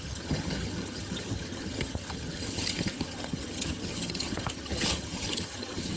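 Footsteps pushing through tall dry grass and brush: a steady rustle with scattered crackles and snaps of stems, the sharpest about three seconds in.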